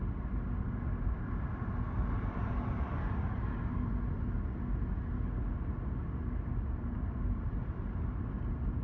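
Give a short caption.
Car interior noise while driving.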